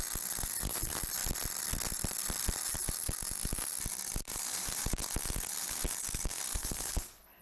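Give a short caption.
MIG welding arc crackling steadily as a bead is run on a steel axle truss.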